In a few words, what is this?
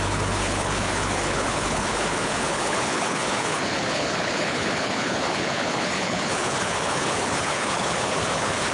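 creek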